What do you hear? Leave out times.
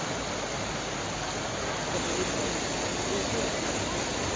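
Mountain waterfall and its snowmelt stream rushing over rocks: a steady, unbroken roar of water.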